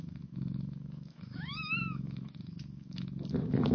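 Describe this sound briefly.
Mother cat purring steadily in repeated breath-long pulses as her newborn kittens nurse, with three short rising-and-falling squeaks from a kitten.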